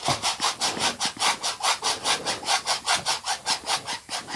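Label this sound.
paintbrush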